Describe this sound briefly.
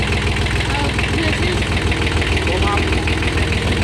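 Small Kubota B7001 diesel garden tractor engine idling steadily with an even, fast diesel clatter.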